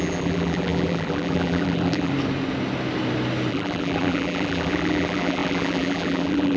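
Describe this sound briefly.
Town-centre street traffic: cars running past and idling on the road, a steady mixed hum of engines and tyres with engine tones shifting in pitch.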